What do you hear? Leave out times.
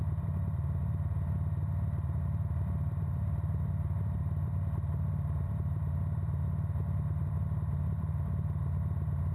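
Breezer ultralight aircraft's piston engine and propeller droning steadily in cruise flight.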